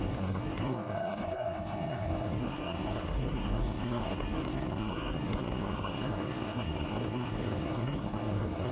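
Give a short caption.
Hydraulic open-die forging press and its machinery running in a steady, loud industrial din, with faint steady tones that come and go and a few light clicks.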